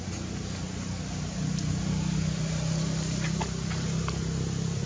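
A motor vehicle's engine running, a low steady hum that grows louder about two seconds in, with a few faint ticks over it.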